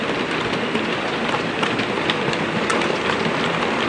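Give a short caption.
Model trains running on a layout: a steady, dense rattle of metal wheels on the track, with many small clicks as they pass over rail joints and pointwork.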